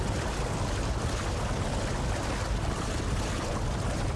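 Steady rushing noise of wind and water, even and unbroken, with no single sound standing out.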